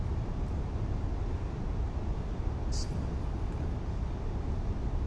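Steady low rumble of background noise in a large prayer hall during a silent part of the prayer, with a brief high hiss about three seconds in.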